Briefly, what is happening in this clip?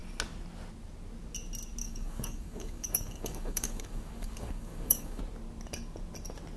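Slender wooden Honiton lace bobbins clicking and clinking against each other as pairs are crossed and twisted. The clicks are short, sharp and irregular, with a few louder knocks among softer ones.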